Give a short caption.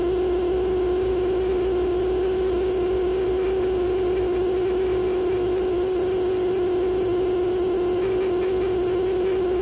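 Pneumatic air scribe running continuously, its vibrating needle chipping at Green River Formation stone: a steady buzzing tone with a hiss above it.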